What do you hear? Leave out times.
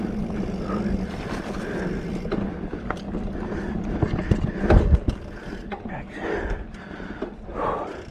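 2020 Specialized Fuse 27.5+ mountain bike ridden over a dirt trail: a steady rolling rattle of tyres and drivetrain, broken by several thumps from bumps.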